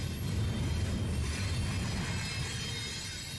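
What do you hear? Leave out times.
Double-stack intermodal freight train rolling past on a curve. A steady low rolling noise of wheels on rail runs under several high, thin squealing tones from the wheel flanges grinding through the curve.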